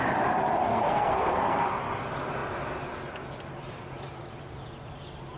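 A vehicle driving past: a noise that swells for about a second, peaks and fades away over the next two seconds. A few faint clicks follow.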